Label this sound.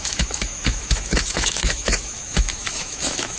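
stick on ground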